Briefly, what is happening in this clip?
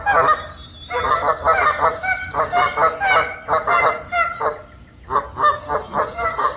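Canada geese honking.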